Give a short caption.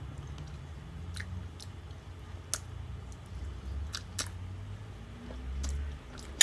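A person chewing a mouthful of ramen noodles close to the microphone, with small wet mouth clicks.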